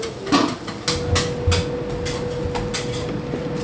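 Kitchen clatter: several sharp knocks and clinks of metal cookware and utensils, with a steady hum setting in about a second in.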